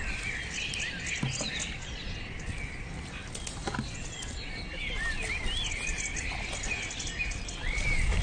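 Small birds chirping repeatedly, many short rising and falling calls, over a steady low rumble, with a few sharp knocks; the low rumble grows louder near the end.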